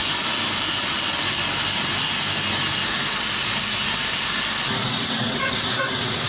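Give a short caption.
Electric angle grinder with a sanding pad running at a steady high whine, sanding the steel hammer head and throwing sparks.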